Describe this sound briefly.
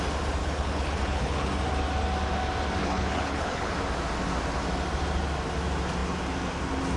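Freight train passing close by.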